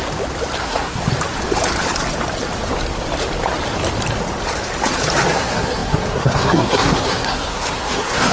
Keelung, Taiwan - Waves
Waves, Sony PCM D50